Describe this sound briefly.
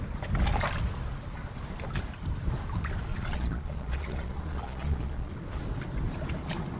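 Wind buffeting the microphone over water splashing and lapping at a rocky edge, with irregular short splashes and knocks as a caught fish is held in the shallows for release.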